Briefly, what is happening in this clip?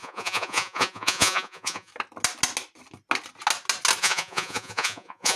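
Scissors cutting a folded plastic drink bottle in half.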